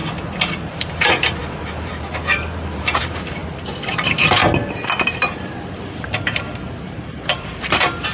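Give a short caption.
Irregular sharp metallic clinks and clicks of front disc brake parts being handled and fitted: caliper, caliper bracket and brake pads knocking against each other and the rotor, with a few louder clacks now and then.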